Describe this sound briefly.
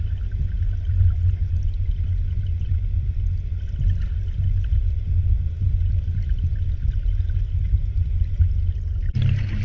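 Flowing stream water heard muffled through a submerged camera: a steady low rumble.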